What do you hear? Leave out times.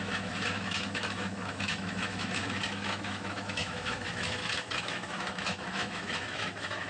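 Small electric drum concrete mixer running, its drum turning to mix a batch of dry ground feed: a steady motor hum with irregular clicks and knocks throughout.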